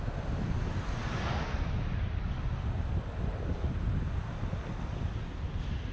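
Wind buffeting the camera microphone of a rider moving along on an electric unicycle: a steady, heavy low rumble, with a brief louder rush about a second in.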